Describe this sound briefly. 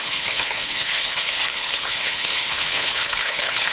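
Chunks of beef searing in hot melted butter in a pot, a steady sizzle.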